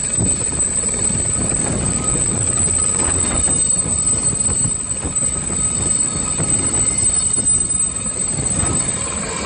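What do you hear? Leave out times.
Aérospatiale SA341G Gazelle helicopter lifting off and flying away: its Turbomeca Astazou turboshaft whines steadily under the rotor and fenestron tail-rotor noise.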